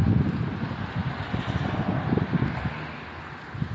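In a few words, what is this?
car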